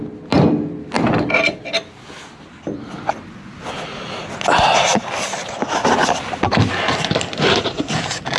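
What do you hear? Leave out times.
Hammer blows on a worn Jeep Cherokee XJ door hinge held in a bench vise, knocking its hinge pin out: irregular sharp metal strikes in clusters, with scraping and rattling between them.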